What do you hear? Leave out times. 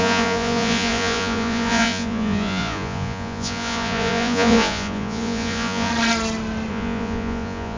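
OMPHOBBY M2 micro RC helicopter's direct-drive electric main and tail rotor motors running in flight, a steady whine.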